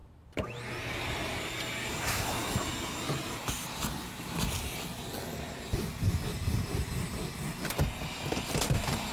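Shop vacuum switched on about half a second in, then running steadily while its hose is worked over a minivan's seats and carpet. A few sharp knocks come late on, the loudest about eight and a half seconds in.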